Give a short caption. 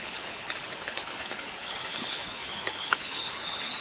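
Tropical rainforest ambience: a steady high-pitched insect drone.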